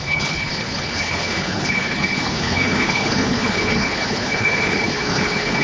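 Loader's diesel engine running steadily, with a thin steady high tone over the engine hum.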